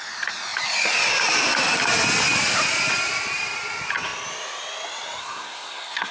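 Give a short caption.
Electric ducted-fan RC Viperjet model jet making two fast passes, its fan whine swelling and fading as it goes by.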